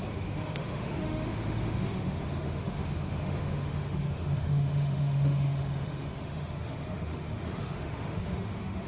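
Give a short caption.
Scania K230UB bus's five-cylinder diesel engine and ZF automatic gearbox, heard from inside the saloon while the bus is under way. The engine note rises and falls as it accelerates through the gears, with a rising gearbox whine.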